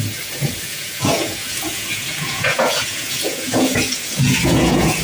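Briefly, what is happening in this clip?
Dried anchovies, shallots and green chilli sizzling in oil in a wok, stirred with a slotted metal spatula that scrapes and knocks against the pan in irregular strokes.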